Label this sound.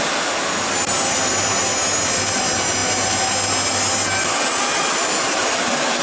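drill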